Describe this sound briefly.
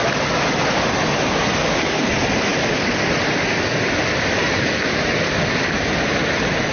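Mountain stream rushing over boulders in small rapids, a steady full rush of water.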